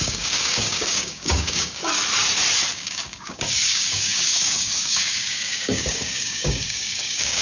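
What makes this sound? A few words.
frying pan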